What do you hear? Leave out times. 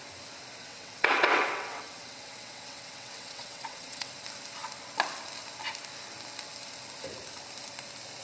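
Chopped onion masala sizzling as it fries in a non-stick pan, stirred and scraped around with a nylon spatula.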